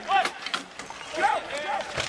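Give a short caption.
Players' voices calling out on an outdoor street hockey rink, with frequent sharp clacks of hockey sticks and ball on the pavement and boards scattered throughout.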